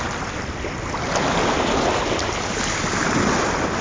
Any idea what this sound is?
Soundscapes > Nature
250814 212123 PH Masasa beach at night binaural
Masasa Beach at night (binaural, please use headset for 3D effects). I made this binaural recording at night, on a beautiful sand beach called Masasa beach, located in the south of Tingloy island, in Batangas province, Philippines. One can hear waves and wavelets lapping the sand, and a cricket. Recorded in August 2025 with a Zoom H5studio and Ohrwurm 3D binaural microphones. Fade in/out and high pass filter at 60Hz -6dB/oct applied in Audacity. (If you want to use this sound as a mono audio file, you may have to delete one channel to avoid phase issues).